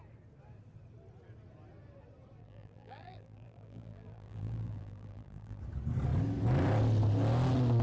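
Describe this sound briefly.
V8 cars rumbling as they drive slowly past.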